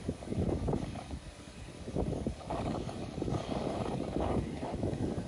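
Wind buffeting the microphone: an uneven low rumble with irregular gusting crackles and no steady tone.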